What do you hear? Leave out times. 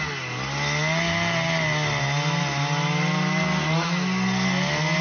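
Two-stroke petrol chainsaw running under load, ripping lengthwise along a timber beam to cut a long plank.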